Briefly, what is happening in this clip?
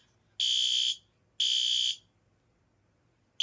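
Fire alarm horn strobe sounding the temporal-3 evacuation pattern, set off by the manual pull station.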